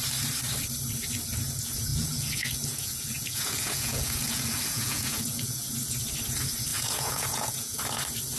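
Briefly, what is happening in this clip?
Water running from a tap into a sink while fish and shrimp are cleaned under it, with scattered short knocks and clatter from the handling.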